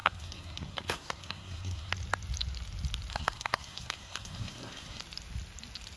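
Chicken kabab cutlets shallow-frying in hot oil: a steady sizzle with frequent sharp pops and crackles, over a low steady rumble.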